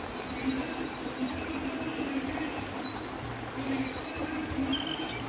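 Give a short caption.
Songbirds chirping and whistling, many short high calls.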